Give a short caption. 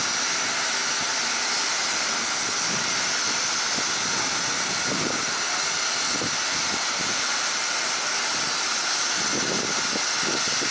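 Diesel coach buses running in a parking lot: a steady engine drone with general traffic noise and a few brief louder moments.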